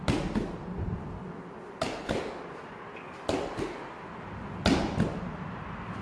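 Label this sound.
medicine ball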